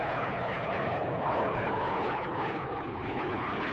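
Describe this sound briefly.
Fiat G.91 jet trainer's Bristol Siddeley Orpheus turbojet running at takeoff power as the aircraft rolls and lifts off: a loud, steady jet roar with a whine that slides slowly down in pitch.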